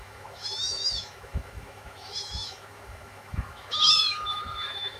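Three short, high-pitched, wavering calls from a small animal, about a second and a half apart, the last one the loudest.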